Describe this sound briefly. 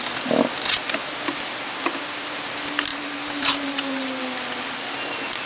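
Hands handling parts and tools on a workbench.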